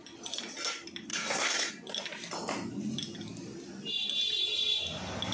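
Metallic clinks and knocks as the pneumatic grease pump is handled, then near the end the pump starts running on air: a steady high whine joined by a low hum.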